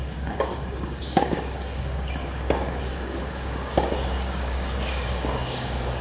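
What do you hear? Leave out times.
Tennis ball and racket sounds on a hard court: scattered sharp knocks of the ball bouncing and being struck.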